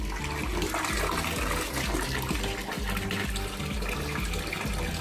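Water pumped by a Rosston SP-2600 submersible aquarium pump jetting out of a hose and splashing steadily into a basin of water.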